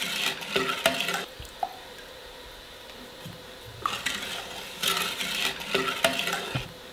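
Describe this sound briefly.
Intermittent splashing and running water, broken up by small clicks and a few louder knocks.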